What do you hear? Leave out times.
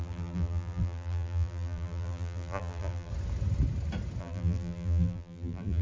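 Hyundai i20 on the move, heard with the microphone in or on the car: a steady low rumble of road and engine noise buffeted by wind, with a few faint clicks scattered through it.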